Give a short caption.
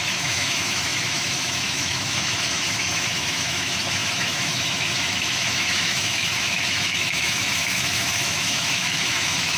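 Salmon steaks sizzling in hot oil in a nonstick wok, a steady frying hiss.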